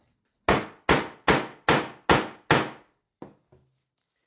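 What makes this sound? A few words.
mallet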